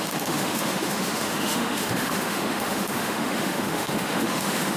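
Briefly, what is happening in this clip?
Steady sizzling of two thin square pancakes cooking on a hot flat griddle, with scattered light crackles.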